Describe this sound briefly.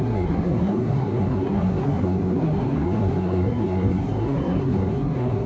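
Jet cabin noise of an Antonov An-158 in flight, heard from inside next to its wing-mounted Progress D-436-148 turbofan.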